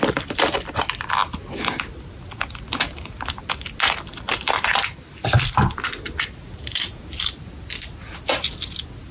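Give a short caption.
Clear plastic compartment organizer box and the plastic chain nail parts inside it being handled.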